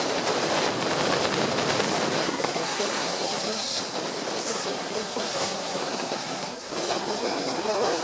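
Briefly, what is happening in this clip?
Rough, wind-whipped estuary water with waves breaking and splashing against a stone sea wall, under a constant rush of strong wind.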